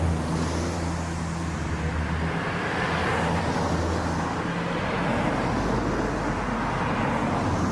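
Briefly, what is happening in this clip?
Road traffic going by: several vehicles pass one after another, with engine hum and tyre rush swelling and fading.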